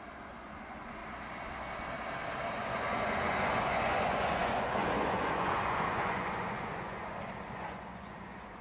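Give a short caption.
Two passing vehicles, each a swell of rushing noise that rises and fades away.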